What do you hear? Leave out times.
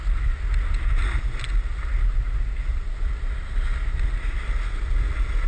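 Wind rumbling on the microphone during a snowboard run, with the hiss and scrape of the snowboard's edges on packed snow swelling and fading with the turns.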